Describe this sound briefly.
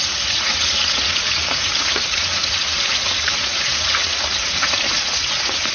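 Pieces of silver carp sizzling steadily in hot oil in a steel wok.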